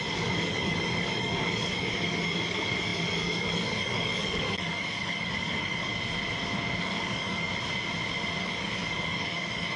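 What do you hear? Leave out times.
F-16 Fighting Falcon jet engines running at taxi power. The sound is a steady, loud, high-pitched turbine whine over a rushing roar.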